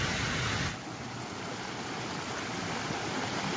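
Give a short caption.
Steady rushing noise of water.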